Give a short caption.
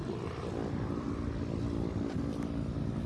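Small single-engine propeller plane's piston engine running at a steady pitch as it taxis.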